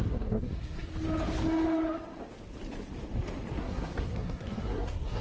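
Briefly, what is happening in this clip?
Wind rushing over an action camera's microphone and knobbly tyres rolling over a bumpy dirt trail on a fast mountain-bike descent, the bike rattling over the bumps.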